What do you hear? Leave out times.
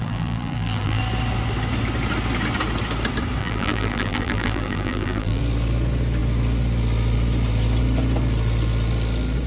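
Sany excavator's diesel engine running steadily under working load.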